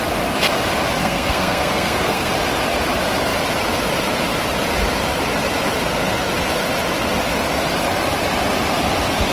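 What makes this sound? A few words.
stream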